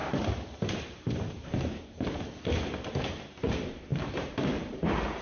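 Footsteps going down a wooden staircase: a steady run of about a dozen heavy treads, roughly two a second.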